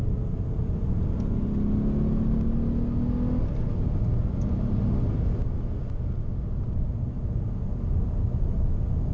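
Ford Mondeo ST220's 3.0 V6 accelerating, its note rising steadily and breaking off about three and a half seconds in, followed by a loud, steady rumble of engine and road noise.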